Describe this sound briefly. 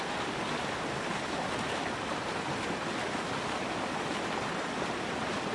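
Steady rushing and splashing of churning open water breaking white along the edge of lake ice.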